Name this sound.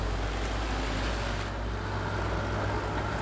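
truck engine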